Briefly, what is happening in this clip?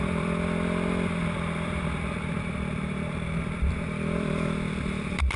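Dirt bike engine running at a steady cruise, its pitch dropping as it eases off.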